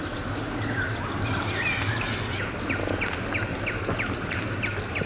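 Forest ambience: insects trilling steadily, with a run of short, evenly repeated chirps, about four a second from around three seconds in.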